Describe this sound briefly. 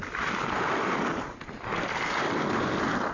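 Skis carving linked turns on a groomed piste.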